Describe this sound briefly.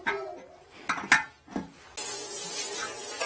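A handheld shower sprayer running, water hissing steadily onto the bathroom floor tiles.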